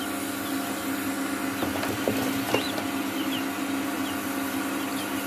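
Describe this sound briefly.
Steady electric hum of a small motor.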